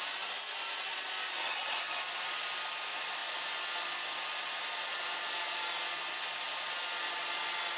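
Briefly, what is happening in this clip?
Corded electric drill running at steady high speed with a high whine, a roller in its chuck and a coin held against the roller to take glue residue off the coin's face.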